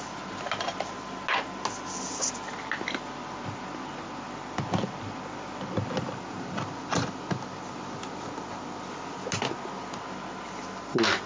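Scattered plastic clicks and knocks from handling a Canon EOS 70D DSLR and its parts while fitting the BG-E14 battery grip. There is a short rustle about one and a half seconds in, and the loudest knock comes near the end.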